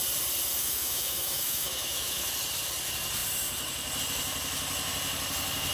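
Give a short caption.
Sawmill band saw running and cutting through a long teak plank.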